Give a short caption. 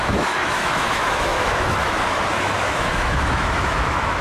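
An Airbus A320's jet engines running, a steady rush with a deep rumble and a faint steady whine, as the airliner rolls along the runway. Gusts buffet the microphone.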